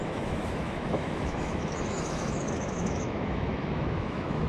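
Steady wind noise rumbling on a handheld action camera's microphone, with a bird chirping a short high warble about one and a half seconds in.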